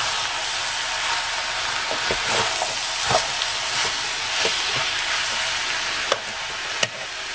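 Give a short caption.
Beef mince frying and sizzling in a Trangia pot.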